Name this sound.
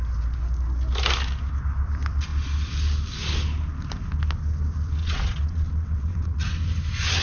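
scraping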